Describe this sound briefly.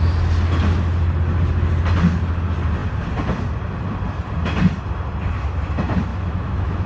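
KiHa 126 diesel railcar running along the line, heard from inside the car: a steady low diesel engine drone with regular clicks of the wheels passing over rail joints.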